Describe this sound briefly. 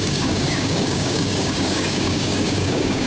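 Steady steam hiss and running noise in the cab of a 1943 Davenport-built USATC steam locomotive.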